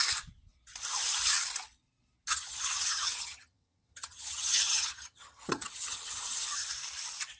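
Steel hand trowel scraping across the wet surface of a freshly poured concrete slab while it is being finished, in a series of strokes about a second long with short pauses between them.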